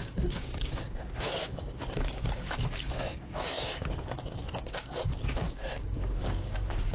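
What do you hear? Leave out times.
Close-miked eating sounds sped up to double speed: fingers squishing and scraping rice and mutton curry on a metal tray, with chewing and mouth noises. The clicking is dense and irregular, with a few louder short bursts.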